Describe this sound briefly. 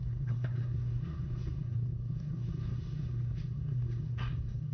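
Scattered light clicks and rustles of a wiring harness and plastic trim being handled and tucked up behind a grille opening, over a steady low hum.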